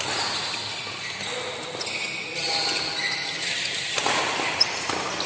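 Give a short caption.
Badminton doubles rally in a reverberant hall: sharp racket strikes on the shuttlecock.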